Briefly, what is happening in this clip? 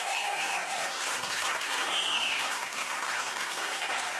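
Audience applauding, a steady run of dense clapping.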